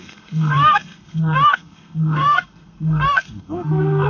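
Goose honks, about one a second, each a low note breaking into a higher arched honk; near the end several honks overlap into a longer run.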